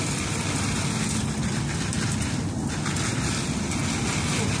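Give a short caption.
Garden hose spraying water onto a car, a steady hiss of spray and water splashing on the bodywork.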